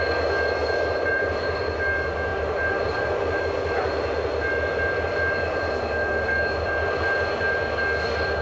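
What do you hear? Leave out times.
Twin GWA ALF-class diesel locomotives hauling a loaded ballast train out of a loop, their engines running with a steady low rumble under a constant high whine.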